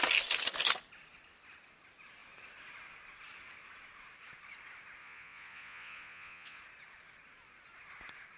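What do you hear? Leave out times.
Small RC toy car, its 6 V motor run on a 7.6 V battery, driving over paving stones.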